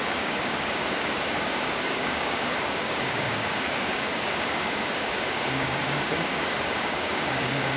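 Steady, even hiss of background noise, unbroken throughout, with a faint high steady tone in it.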